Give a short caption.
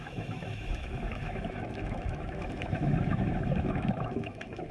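Scuba regulator breathing heard underwater through a camera housing: a hissing inhale.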